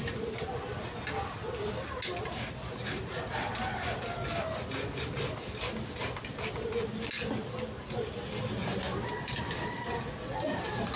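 Hands handling a coconut-shell bonsai pot: light rubbing and scraping with scattered soft clicks, and one sharper click about six and a half seconds in.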